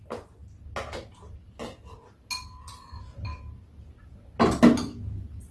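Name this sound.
cutlery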